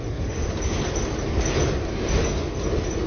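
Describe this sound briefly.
Steady rumble of moving vehicles, with a thin high whine that comes and goes.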